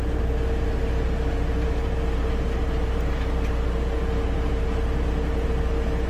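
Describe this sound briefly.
A steady machine drone: a strong low hum with a constant mid-pitched tone over it, unchanging throughout.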